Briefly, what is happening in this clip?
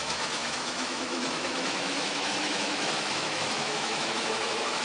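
A train running on rails: a steady, loud rattle of wheels on track that starts abruptly.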